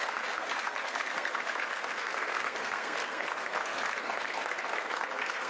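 Audience applauding: steady clapping of many hands.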